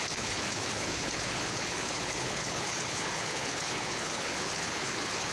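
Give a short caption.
Steady rain falling on a gravel yard, with scattered sharper drop ticks.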